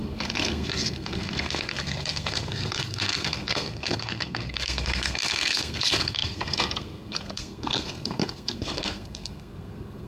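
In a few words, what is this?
plastic packaging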